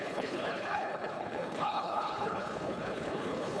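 Indistinct shouted voices and chatter echoing in a large sports hall, with a couple of short calls about one and two seconds in.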